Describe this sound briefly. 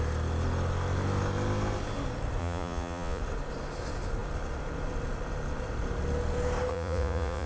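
Motorcycle engine running under way, recorded from the rider's position with wind rushing over the microphone.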